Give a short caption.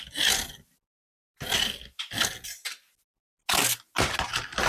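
Handling of toy packaging and plastic parts: short bursts of rustling and crackling with sharp plastic clicks, separated by dead silence.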